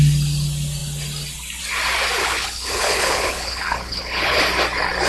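An electric keyboard's held low note fading away over the first second and a half, then faint open-air background noise.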